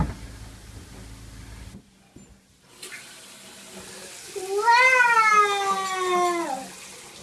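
Tap water running from a faucet into a hammered metal vessel sink. About four and a half seconds in, a single long high-pitched call rises and then slowly falls over about two seconds; it is the loudest sound.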